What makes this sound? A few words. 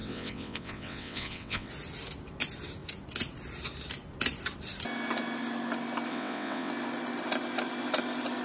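julienne peeler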